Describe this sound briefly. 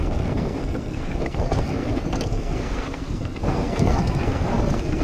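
Mountain bike riding down a dirt trail: tyres rolling over dirt and stones, and the bike rattling over bumps, with wind rushing over the microphone.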